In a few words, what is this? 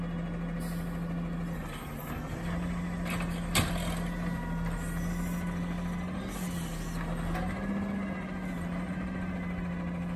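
garbage truck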